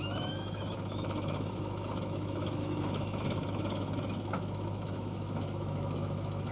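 Diesel engine of a JCB backhoe loader running at a steady speed with a low, even hum while the backhoe boom lifts and swings a bucket of mud.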